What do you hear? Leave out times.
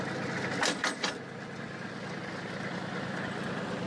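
Tractor engine idling steadily, with a few sharp clicks over it.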